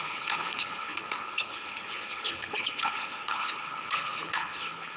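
Pickleball paddles striking a hollow plastic pickleball in a quick back-and-forth rally: sharp pocks, about two a second at the busiest point, with fainter clicks in between.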